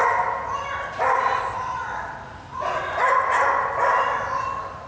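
A dog barking and yipping in several quick runs, echoing in a large arena.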